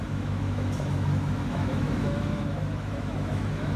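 Peugeot 106 N2 rally car's engine idling steadily.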